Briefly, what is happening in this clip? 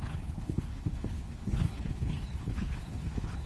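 Horse cantering on a sand arena: dull hoofbeats in a steady rolling rhythm, with short breaths blown out in time with the stride.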